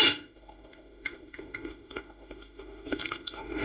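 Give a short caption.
Close-up chewing and soft mouth sounds of a person eating stewed cabbage from a fork.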